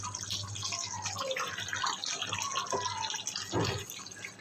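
Thick chicken korma gravy simmering in a pan, with many small bubbles popping and blipping. About four seconds in, a wooden spatula knocks into the pan as stirring begins.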